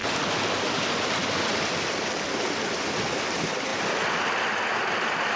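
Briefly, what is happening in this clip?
A shallow stream rushing over rocks, a steady roar of water that changes in tone now and then.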